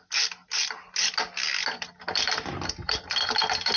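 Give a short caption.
Ratchet wrench clicking in runs of sharp, evenly spaced clicks as the crankshaft pulley nut on a Yanmar 3GM30 diesel is worked loose, with scattered clinks of steel tools.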